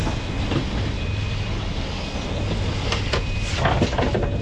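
Steady low rumble of the sailboat under way: engine running in gear, with wind and water noise. A few short clicks and knocks come about three to four seconds in, as the lure is worked free of the tuna.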